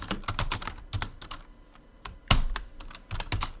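Typing on a computer keyboard: a run of irregular keystrokes, a brief pause about halfway through, then one louder key strike and a few more keystrokes.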